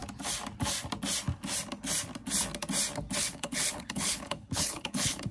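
Hand trigger spray bottle pumped rapidly, each squeeze giving a short hiss of water spray, about four squirts a second, misting a parakeet during its bath. A short break comes about four seconds in.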